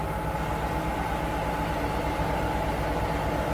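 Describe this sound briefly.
Class 60 diesel-electric locomotive running slowly as it hauls a loaded stone train closer, its steady engine note growing gradually louder.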